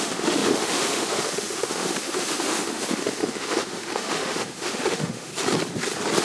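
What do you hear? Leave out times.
A sled sliding fast over snow while towed on a rope, a steady rushing and scraping noise mixed with wind on the microphone.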